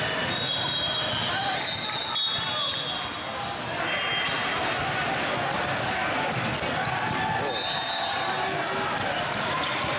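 Echoing volleyball hall: crowd chatter from many courts with the thumps of volleyballs being bounced and hit.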